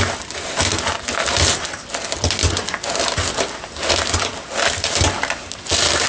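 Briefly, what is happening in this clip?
A spoon stirring stiff oatmeal cookie dough in a plastic tub, making irregular scraping and crinkling strokes with occasional dull knocks, as extra flour is worked into the sticky dough.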